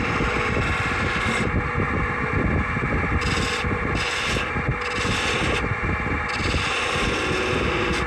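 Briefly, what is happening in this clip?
Record Power wood lathe running with a steady hum while a hand-held turning tool cuts a spinning purpleheart handle.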